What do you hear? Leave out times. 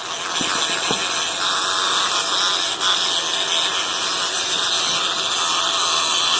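Electric toothbrush running with a steady buzz while a capuchin monkey holds it and mouths the brush end.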